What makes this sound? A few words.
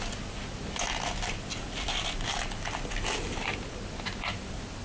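cardboard box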